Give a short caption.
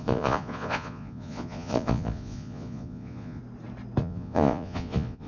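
Hands handling a gift box and shopping bag: scattered knocks, taps and light rustling as an item is taken out.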